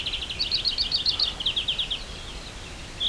Aukštadvario seniūnija, Litauen - Lithuania, farm house, countryside in the mornig
Behind the barn in the morning time on a mellow warm summer day. the sounds of morning birds, cicades and in the distance a dog from a nearby farm house.
international sound ambiences - topographic field recordings and social ambiences
July 2015